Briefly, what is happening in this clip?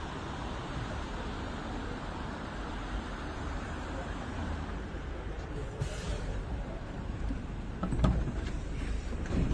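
Traffic noise on a wet street, tyres hissing on the road.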